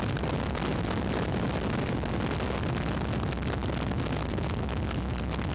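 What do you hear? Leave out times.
WACO biplane's engine and propeller running steadily in cruise, heard from the open cockpit with the rush of wind over the microphone; loud and unbroken.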